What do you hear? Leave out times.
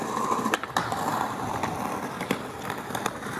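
Skateboard wheels rolling on concrete, with sharp clacks of the board popping and landing tricks several times, cut between takes.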